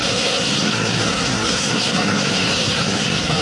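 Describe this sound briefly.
Bajaj Pulsar 200 NS single-cylinder engine running at low, easy revs, its pitch stepping a few times as the throttle and gears change, with wind rushing over the on-board microphone.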